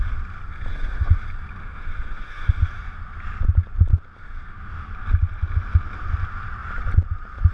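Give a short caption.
Wind buffeting an action camera's microphone during a fast ski descent, with skis scraping over packed snow and frequent knocks from bumps in the slope. The loudness rises and falls unevenly.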